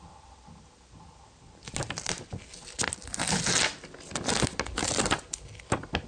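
Thin paper pages of a printed leaflet booklet being flipped through by a gloved hand: a quick run of rustles and crinkles starting about two seconds in, loudest in the middle.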